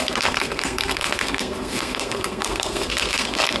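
Small clear plastic zip bags crinkling as they are handled and turned, with irregular crackles.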